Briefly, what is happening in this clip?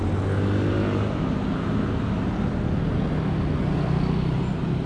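City road traffic: vehicle engines running and passing without a break, their hum rising and falling as vehicles come and go.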